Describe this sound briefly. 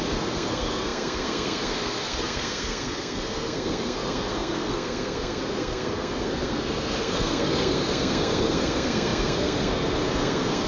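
Ocean surf breaking and washing up the beach, a steady noise, with wind buffeting the microphone.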